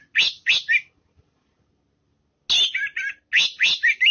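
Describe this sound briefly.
Orange-headed thrush (anis merah) singing.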